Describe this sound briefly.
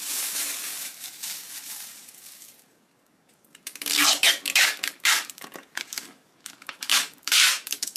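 Cordless electric screwdriver whirring in several short runs, some rising or falling in pitch, as it turns the screws of a coffee machine's housing.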